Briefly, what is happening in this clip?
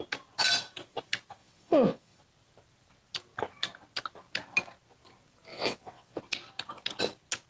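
Close-up eating sounds: wooden chopsticks clicking against a rice bowl and mouth noises of chewing, many short irregular clicks.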